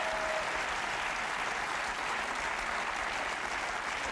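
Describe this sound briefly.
Studio audience applauding steadily.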